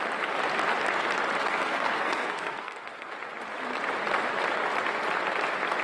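Audience applauding after a speech: dense clapping that eases a little about two and a half seconds in, then swells again.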